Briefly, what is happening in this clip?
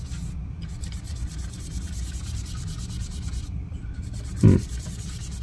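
Cloth being rubbed over a laptop battery pack to wipe off liquid-spill residue: a faint, steady rubbing.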